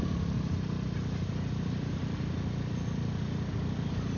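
Steady low hum of a motor vehicle engine running, with a brief high-pitched tone about half a second in.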